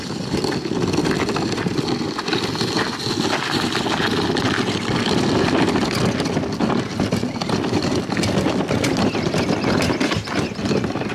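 Small wheels of a JoyTutus portable fridge-freezer rolling over a gravel driveway as it is towed by its handle: a steady crunching and rattling of loose stones with many small clicks, mixed with footsteps crunching on the gravel.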